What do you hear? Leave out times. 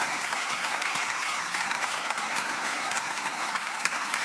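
Applause from a crowd of people clapping, dense and steady.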